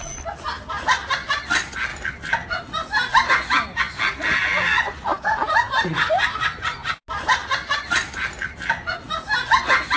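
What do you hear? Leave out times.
Several people laughing and snickering in a dense, continuous stream.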